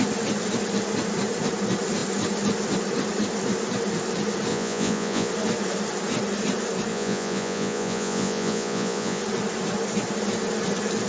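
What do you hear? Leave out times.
Honeybee colony buzzing steadily over an open hive, a defensive, stinging colony.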